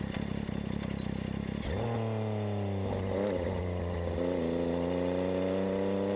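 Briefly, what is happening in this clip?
MV Agusta Brutale 800 three-cylinder engine through its Zero exhaust while riding. The note holds steady at cruising revs with two brief dips.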